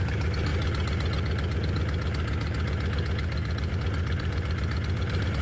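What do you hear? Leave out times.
Honda VTX1300 V-twin engine idling steadily after its carburetor cleaning and vacuum-leak repair.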